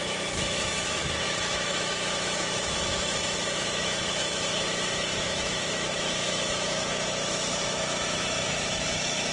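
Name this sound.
engine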